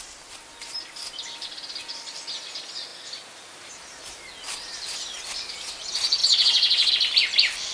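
Songbirds calling faintly: scattered high chirps, then a rapid trill of quickly repeated notes lasting about a second and a half, starting about five and a half seconds in.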